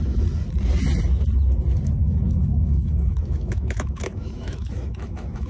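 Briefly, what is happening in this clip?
Rabbit chewing a leaf and its stem: a quick, continuous run of small crisp crunches, with a few louder rustles of the leaf, over a low steady rumble.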